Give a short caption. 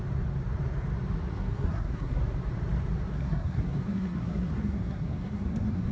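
Steady low rumble of road and engine noise inside a moving car's cabin.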